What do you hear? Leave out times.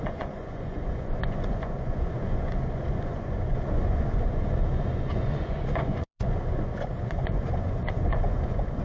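Steady road and engine noise inside a moving 2020 Toyota Corolla, recorded by the dashcam's built-in microphone, with tyres running on wet, slushy pavement.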